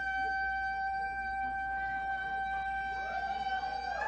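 A single high-pitched tone held very steadily for about four seconds, sliding briefly up into pitch at its start and cutting off at the end.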